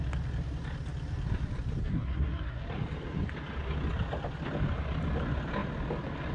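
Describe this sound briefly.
Toyota LandCruiser 79 series V8 turbo-diesel engine running at low revs as the truck crawls over rocks and rutted dirt.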